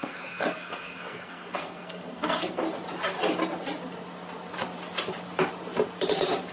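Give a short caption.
Handling noises of glue being squeezed from a plastic bottle onto pine strips: scattered clicks and a louder stretch of rustling hiss.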